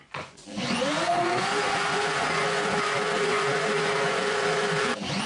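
A knock, then the spindle motor of a homemade plywood CNC router spinning up about a second in and running at speed with a steady high whine while the cutter mills an aluminium plate. Near the end it dips briefly and spins up again.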